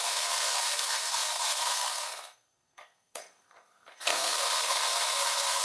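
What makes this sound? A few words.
power ratchet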